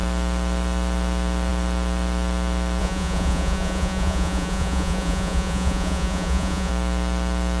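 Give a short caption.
Steady electrical mains hum with a ladder of even overtones over a faint hiss, and no voice. The lecture's audio was not recorded, leaving only the hum of the recording line.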